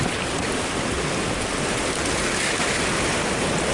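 Steady wash of sea waves with some wind, and a few sharp clicks in the first second.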